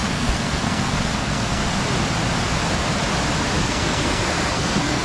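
Steady rush of a small waterfall cascading over rocks into a pool, heard close by.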